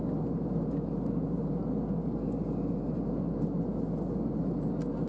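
Airliner cabin noise in cruising flight: a steady, unchanging low rush heard from inside the cabin.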